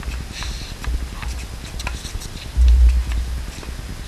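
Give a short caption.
Outdoor ambience on a tennis court.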